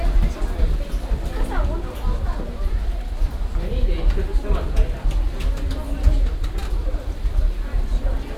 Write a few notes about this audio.
inside one of the temple buildings, steps of the barefeet visitors, international city scapes and topographic field recordings